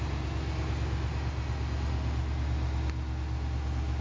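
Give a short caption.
LPG-fuelled Cat T300 forklift's engine running.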